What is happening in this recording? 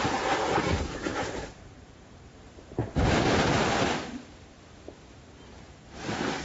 bed sheets moving hitting scratching
Some sounds of bed sheets recorded with a Roland R-26.